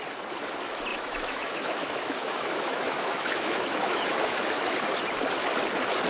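Steady rush of flowing water, an even hiss that grows slowly louder.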